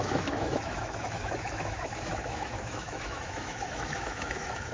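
Fertilizer solution poured from a plastic bucket into a knapsack sprayer's tank: a steady stream of water splashing into the tank.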